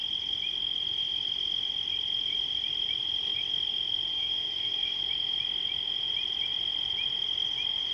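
Night insect chorus: a steady high-pitched trill, with short chirps dotted through it about twice a second.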